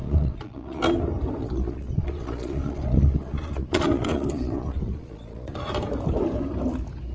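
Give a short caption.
A long-handled metal ladle stirring and scraping the bottom of a large aluminium pot of thickening milk payasam, in irregular scrapes and knocks. The milk is kept moving so it does not catch and burn on the bottom.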